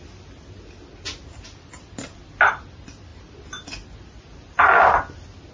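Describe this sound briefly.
Spoon scraping minced garlic off a small porcelain dish into a ceramic bowl: a series of short scrapes and light china clinks and taps.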